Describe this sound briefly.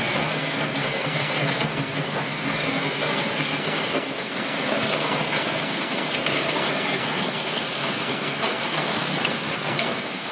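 Industrial tire shredder running: a loud, steady machine drone from its drive motor and cutting shafts, with a continuous dense rattle over a low hum.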